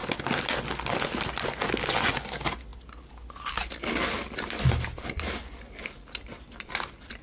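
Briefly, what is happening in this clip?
Close-miked crunching and chewing of a puffed corn snack chip. The crunching comes in three bursts.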